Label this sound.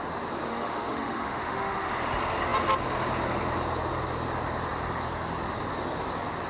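road traffic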